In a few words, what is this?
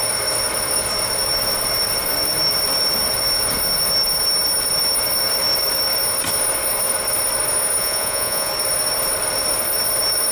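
alarm clock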